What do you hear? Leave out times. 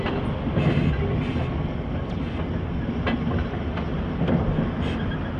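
Manx Electric Railway vestibuled saloon tram No.5, built by G.F. Milnes in 1894, running in on the rails and drawing to a stop.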